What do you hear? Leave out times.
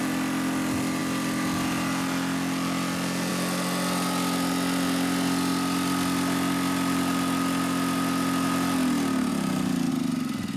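Yamaha EF2800i inverter generator's small engine running steadily on gasoline vapor drawn through a hose from a jug, not on liquid fuel.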